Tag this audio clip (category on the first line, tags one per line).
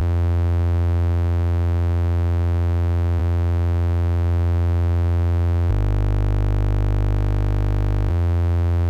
Sound effects > Objects / House appliances
electric
electrical
electromagnetic
field
field-recording
induction
magnetic
stove